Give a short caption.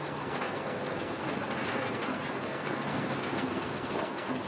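Arecanut (betel nut) de-husking machine running steadily, a dense, continuous rattle of many small knocks as nuts are fed through and husked.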